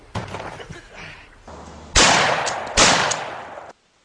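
Two loud gunshots from a shoulder-fired long gun, about three-quarters of a second apart, each trailing off in a long noisy decay.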